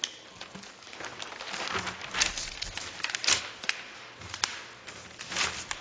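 Large paper plan sheets rustling and crinkling as they are flipped and handled, in irregular crackling swishes that are busiest from about two to four seconds in.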